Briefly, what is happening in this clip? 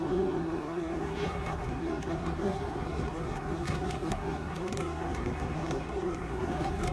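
Skid steer's engine running hard with a steady whine, heard from inside the cab as the machine spins over packed snow.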